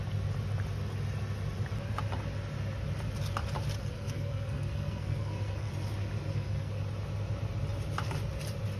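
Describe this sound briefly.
A steady low mechanical hum, like a running motor or fan, at an even level throughout. Faint light clicks come now and then.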